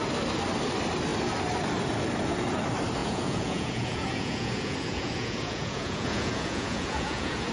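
Mountain stream rushing steadily over rocks and a small cascade, a continuous even roar of water.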